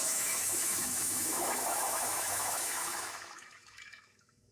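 Commercial toilet with a chrome flushometer valve flushing: a loud rush of water through the bowl for about three seconds, then tapering off over the next second.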